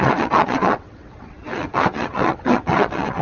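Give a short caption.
Large hand saw cutting through a small wooden block with quick back-and-forth strokes while a bridle joint is cut.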